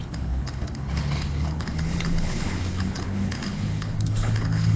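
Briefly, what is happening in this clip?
Typing on a computer keyboard.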